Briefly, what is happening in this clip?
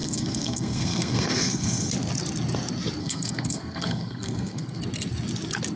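Metal ID tags on a small dog's collar jingling in scattered light clinks as the dog moves and shakes its head.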